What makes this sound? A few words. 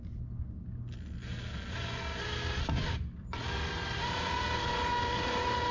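cordless drill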